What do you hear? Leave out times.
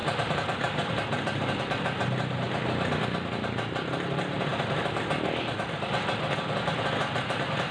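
Two-stroke motorcycle engines idling steadily, with no revving: a Yamaha RX-King and a Kawasaki Ninja 150 left running side by side.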